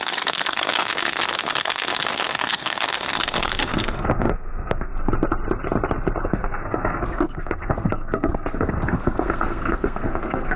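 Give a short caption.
Bubble wrap being shredded by a twin-shaft shredder: a dense, rapid crackle of bursting bubbles and tearing plastic over the machine's running.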